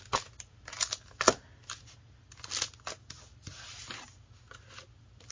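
Paper inserts and plastic packaging being handled and shuffled on a table: scattered rustles and light taps, the loudest about a second in.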